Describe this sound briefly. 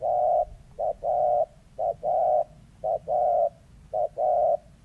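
Spotted doves cooing in territorial challenge, a wild dove against a caged decoy dove.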